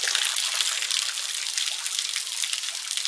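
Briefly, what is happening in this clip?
Water showering down from above and splashing into a shallow pool in a wooden box: a steady dense patter and splash.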